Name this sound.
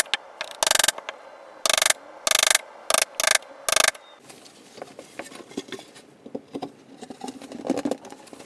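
chisel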